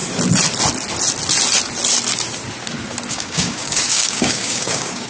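Plastic wrap crinkling and rustling in irregular bursts as a shrink-wrapped multipack of bar soap is handled and lifted out of a cardboard box.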